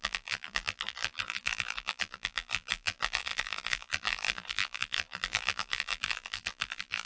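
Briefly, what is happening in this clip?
Fast continuous typing on a modded Redragon K617 60% mechanical keyboard with KBDcraft S² Engine linear switches and Cherry-profile Denim doubleshot ABS keycaps: a dense run of keystrokes with only a few very short pauses.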